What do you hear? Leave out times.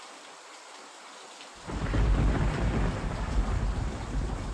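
Thunderstorm: steady rain with thunder.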